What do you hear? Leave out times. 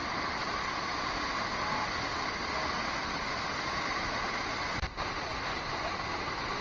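Steady rushing of a waterfall and its stream, an even wash of water noise.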